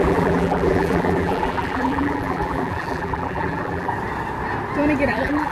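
A huge flock of migrating birds calling overhead: many overlapping calls merge into a constant din, with a few nearer calls standing out now and then. A low hum underneath stops about half a second in.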